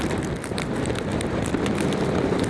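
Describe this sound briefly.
Wind blowing over an outdoor microphone.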